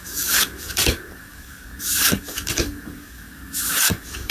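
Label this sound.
trading cards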